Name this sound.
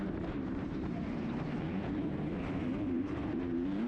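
motocross bike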